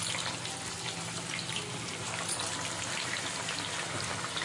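Battered chicken pieces on skewers deep-frying in hot oil, a steady sizzle with scattered crackles and pops.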